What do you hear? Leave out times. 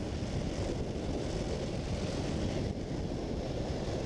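Speed trike rolling fast on asphalt: heavy wind noise on the camera microphone mixed with the rumble of the wheels on the road.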